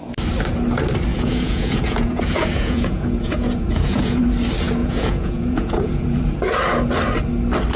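Hands opening a cardboard CPU-cooler box: faint rubbing of cardboard and small taps and clicks, with a longer scrape near the end as the inner box slides out.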